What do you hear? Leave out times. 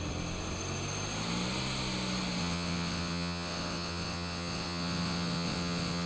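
Infiniti G coupe's V6 engine running under light throttle as the lowered car is eased slowly out of a driveway, its pitch rising and falling.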